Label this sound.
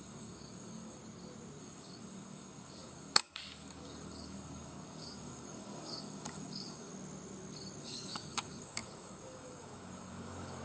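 air rifle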